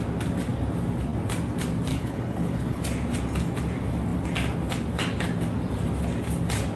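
Tarot cards being shuffled and handled: irregular soft snaps and clicks of card stock, a few louder ones past the halfway point, over a low steady hum.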